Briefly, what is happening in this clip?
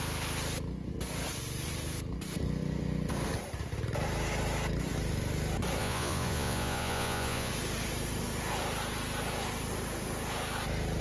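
Pressure washer running steadily, its motor humming under the hiss of the high-pressure water spray striking the mower's plastic body and tyres.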